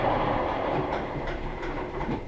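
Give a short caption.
Milling machine with an angle head running.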